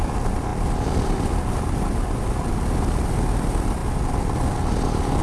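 Motorcycle riding at road speed, heard as a steady rush of wind and engine noise, heaviest in the low end.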